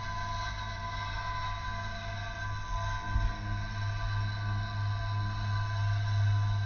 Sound effects > Other
Bowing metal newspaper holder with cello bow 3
atmospheric, bow, eerie, effect, fx, horror, metal, scary